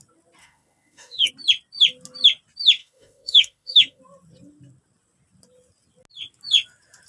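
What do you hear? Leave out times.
Birds calling: a quick run of short, falling high chirps, a few more a little later.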